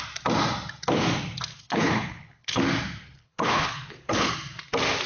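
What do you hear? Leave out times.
Council Tool pack axe with a 2 lb head chopping into a squared timber beam.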